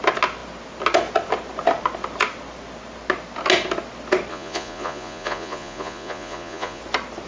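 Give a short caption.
A screwdriver backing screws out of a plastic humidifier base: scattered, irregular light clicks and ticks, a few of them louder.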